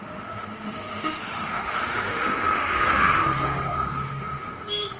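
A motor vehicle passes by on the road, its engine and tyre noise swelling to a peak about three seconds in and then fading, over a steady high tone.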